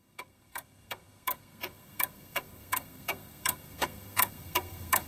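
A clock ticking steadily, about three ticks a second, growing louder as it fades in, over a faint low hum.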